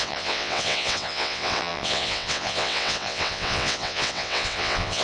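A string of pistol shots fired in a practical-shooting stage, irregularly spaced, roughly one every half second to a second, over steady background noise.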